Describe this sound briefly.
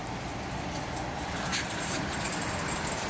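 Articulated city bus approaching and passing close by, its engine a steady low hum over street traffic noise.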